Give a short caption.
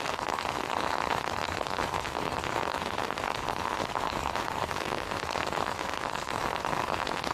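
Steady rain, heard as an even hiss with many sharp ticks of drops striking an umbrella held over the microphone.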